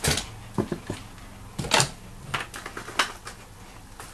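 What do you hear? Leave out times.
Irregular clicks and knocks of toys and boxes being handled and set down while someone rummages through a storage box.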